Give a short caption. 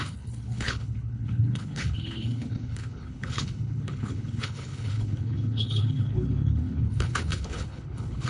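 Plastic stretch wrap and plastic strapping being pulled and torn off a cardboard carton, with many irregular crinkles, rips and snaps over a steady low rumble.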